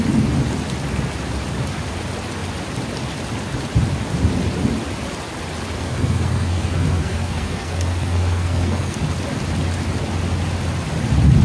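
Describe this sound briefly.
Steady rain falling on a wet concrete floor and potted plants, with several low rumbles of thunder.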